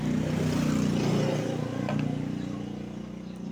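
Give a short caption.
A motor vehicle driving past.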